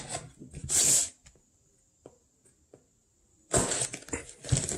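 Packing tape on a cardboard mailing box being slit and pulled loose, with cardboard scraping. Two short rasps come in the first second and a half, then a pause of about two seconds, then a longer run of tearing and scraping.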